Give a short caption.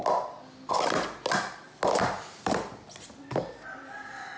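Plastic sport-stacking cups being stacked up into pyramids and brought back down at speed on a stacking mat: quick runs of sharp plastic clacks and taps in bursts.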